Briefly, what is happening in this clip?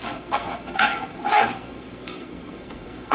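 Kitchen knife chopping and scraping tomatoes on a plastic cutting board, with irregular taps and knocks and handling of the board.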